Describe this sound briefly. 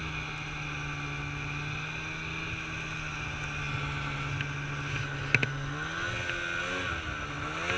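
Snowmobile engine running while the sled pulls through deep snow.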